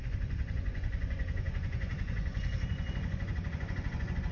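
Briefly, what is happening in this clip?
A motor vehicle's engine running steadily in street traffic.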